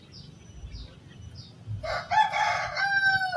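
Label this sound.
rooster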